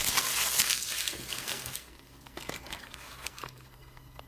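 Bubble wrap crinkling as it is pulled off small cardboard packages by hand, dying away about two seconds in, followed by a few faint clicks of the packages being handled.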